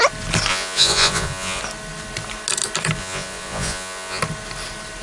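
Small clicks and light scrapes of a screwdriver and screws being worked into the metal chassis of a 1960s Panasonic transistor radio. A short vocal sound comes at the very start.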